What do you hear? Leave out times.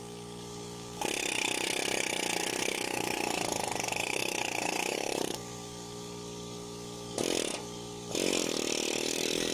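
Pneumatic air hammer with a flat chisel bit chattering in bursts against a seized, chewed-up fastener on the front wheel hub, cutting grooves in it to work it loose.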